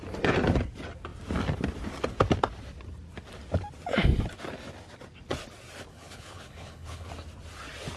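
A carpet floor mat being fitted into a car footwell and pressed flat by hand: rubbing and shuffling with scattered knocks, and one heavier thump about four seconds in.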